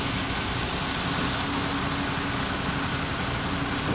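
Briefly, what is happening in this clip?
Diesel engines of earthmoving machines running steadily: a Hitachi mini excavator.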